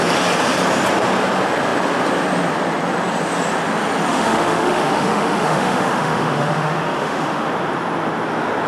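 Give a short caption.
Street traffic.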